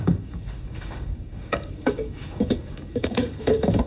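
Irregular light clicks and knocks of a chrome motorcycle headlamp bezel and headlamp unit being handled in a cardboard box, as the new LED sealed-beam unit is seated in the bezel.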